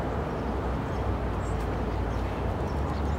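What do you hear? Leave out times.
A dog playing in dry fallen leaves, rustling and crunching them as it pounces and bites at them, over a steady low rumble.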